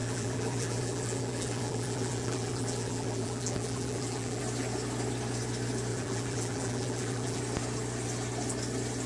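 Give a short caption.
Aquarium pump running with a steady hum over a constant wash of moving water.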